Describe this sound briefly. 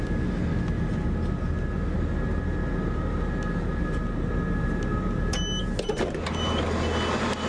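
Interior running noise of a passenger train: a steady low rumble with a high, steady whine.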